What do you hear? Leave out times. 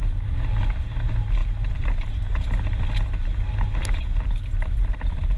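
Four-wheel drive climbing a rough, dry off-road track: a steady low engine and drivetrain rumble with scattered clicks and knocks.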